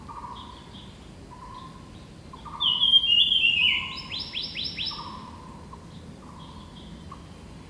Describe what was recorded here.
Birds called, In the woods, Bell, Zoom H2n MS+XY